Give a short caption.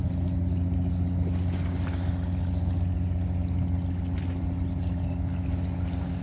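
Steady low drone of a boat engine, with wind and water noise over it.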